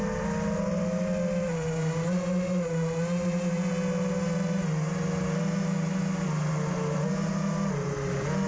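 Four Emax Eco 2207 1900kv brushless motors of an FPV quadcopter on a 4S battery, spinning Ethix S4 props, heard through the onboard GoPro Hero 5 Session. They give a steady, loud buzzing whine whose pitch keeps shifting up and down with the throttle, with a brief dip near the end.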